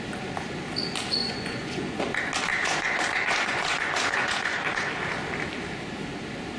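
A small audience clapping for about three seconds, starting about two seconds in, applauding a point just won in a table tennis match. A brief high squeak comes about a second in.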